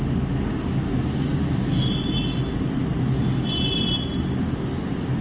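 Steady low whir of a running fan, with two brief faint high tones about two and four seconds in.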